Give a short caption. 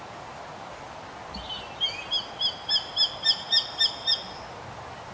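Japanese sparrowhawk calling.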